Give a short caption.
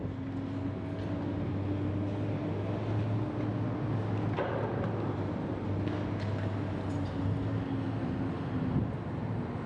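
High-reach demolition excavator's diesel engine running steadily, its hum wavering slightly in pitch as the long arm works, with a few short knocks.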